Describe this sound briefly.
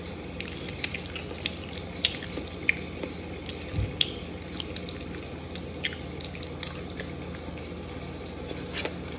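Close-up chewing and wet mouth sounds of a person eating chicken Alfredo with a spoon, with scattered short sharp clicks, over a steady low hum.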